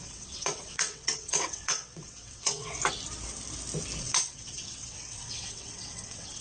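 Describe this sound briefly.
Metal spatula clinking and scraping against a wok while garlic, onion and ginger sauté in hot oil until golden brown. A steady quiet sizzle runs underneath.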